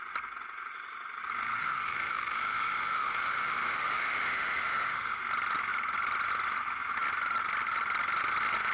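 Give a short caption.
Quad bike engine idling quietly.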